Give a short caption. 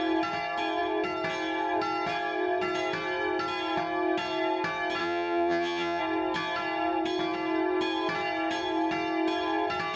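Church bells tuned D, F and G-sharp, bronze bells cast by Fischer of Trnava, swinging and ringing together in a full peal, heard close up in the belfry.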